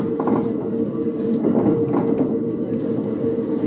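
A JR East three-car electric multiple unit running, heard from inside the train: a steady rumble with a constant humming tone, and a few short clicks.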